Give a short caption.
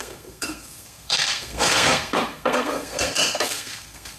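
Hands working on the screwed-down, powder-coated steel lid of a 12 V LiFePO4 battery case to take it off. There are scattered light clicks and taps.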